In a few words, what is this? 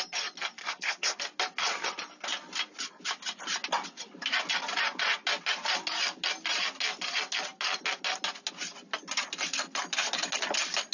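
shovel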